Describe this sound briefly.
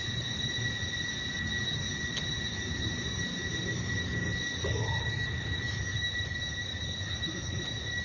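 Steady high-pitched insect drone holding one unchanging pitch, over low outdoor background rumble.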